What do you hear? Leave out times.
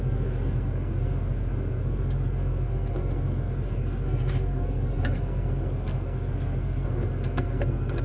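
Steady low mechanical hum of a running machine, with a faint steady whine above it, and a few light clicks and taps here and there.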